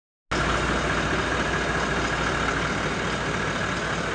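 Toyota LandCruiser 79 Series diesel engine running steadily, cutting in suddenly about half a second in.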